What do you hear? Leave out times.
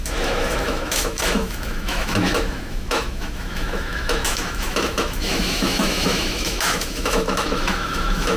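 Irregular clicks, knocks and scraping from working a saw and hands into a solid, root-bound mass of conifer roots.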